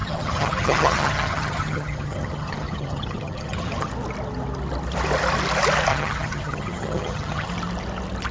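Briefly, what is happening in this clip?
Underwater ambience: running water over a steady low rumble, with faint low tones drifting up and down.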